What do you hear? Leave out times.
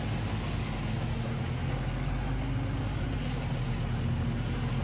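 Off-road 4x4's engine running steadily under load while driving, heard from inside the cab, its note rising and falling a little.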